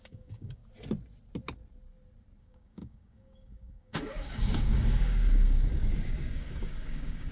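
Peugeot 208 engine started by push button, heard from inside the cabin: a few clicks, then about three and a half seconds in it cranks and catches, flares up briefly and settles to a steady idle.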